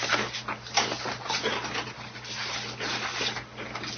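Matzah cracker being chewed, a run of irregular short crunches, over a steady low electrical hum.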